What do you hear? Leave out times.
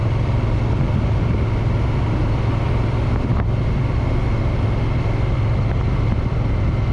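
Triumph Street Twin's 900 cc parallel-twin engine and exhaust running loud and steady, its engine speed holding without revving up or down.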